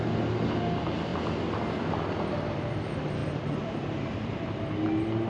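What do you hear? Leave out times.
Road traffic.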